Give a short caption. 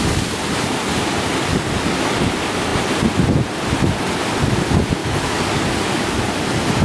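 Ocean surf breaking against rocks and foaming through the gaps between boulders: a continuous rush of water with irregular surges.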